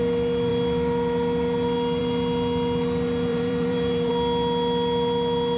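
Running machinery of an M1 Abrams tank heard inside the turret: a steady drone with several constant high tones layered over it.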